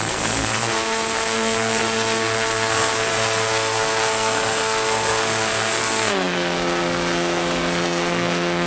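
A radio-controlled plane's motor and propeller running in flight, heard through the plane's own onboard camera microphone: a loud rush of propeller wash and wind with a steady whine. The whine drops to a lower pitch about six and a half seconds in.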